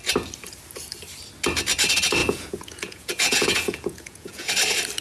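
Neway valve seat cutter turned by hand on its pilot, scraping around a valve seat in a few short, uneven strokes with small clicks: the first 45-degree cut, cleaning up the seat.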